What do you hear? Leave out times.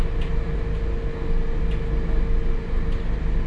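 Onboard running sound of a JR Hokkaido 721 series electric train's motor car coasting with traction power off: a steady deep rumble of wheels on rail with a steady gear whine, heard from inside the passenger cabin.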